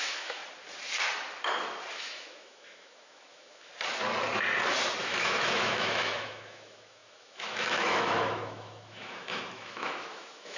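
Heavy metal cell door being pushed shut, in two drawn-out scraping strokes about four and seven and a half seconds in, each with a low hum under it. Smaller knocks and shuffles come before and after.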